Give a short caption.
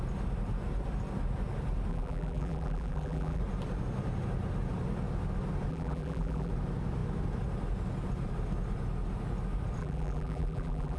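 Semi-truck cruising at highway speed, heard from inside the cab: a steady low drone of diesel engine and road noise.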